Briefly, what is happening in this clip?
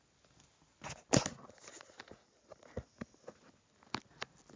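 Handling noise from a phone being moved about in the hand.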